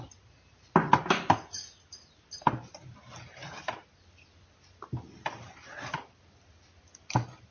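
A wooden-handled ladle stirring thick payasam in an earthenware clay pot, scraping and knocking against the pot in a series of short bursts.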